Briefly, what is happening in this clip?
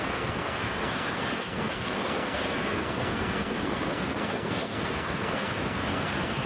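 Train running along the line, heard at an open carriage window: a steady noise of wheels rolling on the rails that holds at an even level throughout.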